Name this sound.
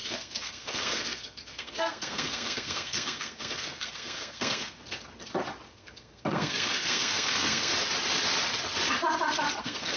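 cellophane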